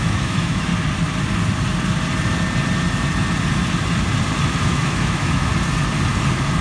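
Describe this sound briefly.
Claas Lexion 8700 combine harvester running steadily while threshing wheat, its engine and threshing machinery making a constant drone.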